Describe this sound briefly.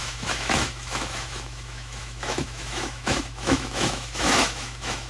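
Plastic stretch wrap being cut with a utility razor knife and ripped and pulled off by hand: a quick, irregular run of sharp crackles and rips.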